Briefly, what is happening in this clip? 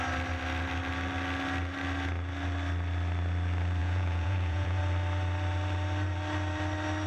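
Honda-engined Lotus race car's engine heard from inside the cockpit, pulling hard at high revs in one gear down a straight. Its pitch climbs slowly.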